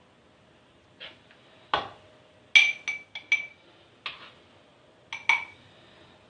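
A spoon clinking against a small glass jar and the rim of a pan as thick pepper paste is scooped and pushed into the jar: about nine sharp, irregular clinks, several of them ringing briefly like glass, the loudest a little under three seconds in.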